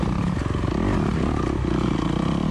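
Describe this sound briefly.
Dirt bike engine running hard on a trail ride, its revs rising and falling continuously as the rider works the throttle.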